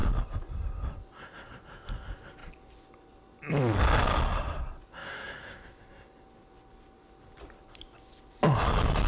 Sound effects > Human sounds and actions
Some upclose sounds of me stroking and moaning into my blue yeti mic.